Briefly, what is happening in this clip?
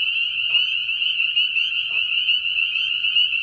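Dense chorus of spring peepers: countless high, short rising peeps overlapping into a continuous ringing.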